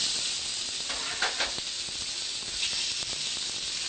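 Pieces of green and yellow courgette sizzling in hot olive oil in a frying pan as they are sautéed, a steady hiss with a few light knocks.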